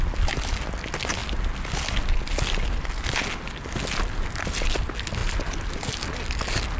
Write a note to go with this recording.
Recorded with a Zoom H4N Pro, pointed at the ground while walking together with 17 other people, A sonic walk and deep listening to Kalamaja - organised by Kai Center & Photomonth, Tallinn on the 3rd of November 2019. Elin Már Øyen Vister in collaboration with guests Ene Lukka, Evelin Reimand and Kadi Uibo. How can we know who we are if we don't know who we were?... History is not the story of strangers, aliens from another realm; it is the story of us had we been born a little earlier." - Stephen Fry